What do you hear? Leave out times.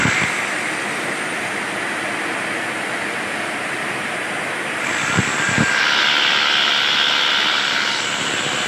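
Electric rotary hammer drill running and drilling into a plastered masonry wall, a steady motor whine under rough hammering noise that shifts in pitch and level as the bit bears on the wall.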